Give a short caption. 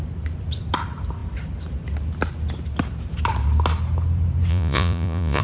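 Pickleball rally: paddles hitting a plastic pickleball and the ball bouncing on the court, about ten sharp knocks at uneven intervals.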